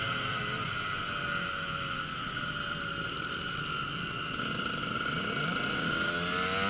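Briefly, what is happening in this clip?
Motorcycle engines on a group ride, the ridden dirt bike's engine running steadily, with its revs repeatedly climbing and dropping as it accelerates and shifts.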